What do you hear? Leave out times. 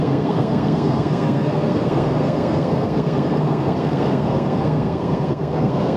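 Kurobe Gorge Railway torokko train, a locomotive hauling open trolley cars, running across a steel arch bridge.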